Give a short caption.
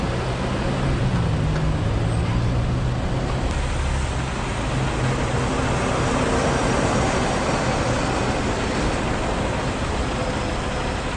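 Traffic waiting at a light, with engines idling in a steady low rumble.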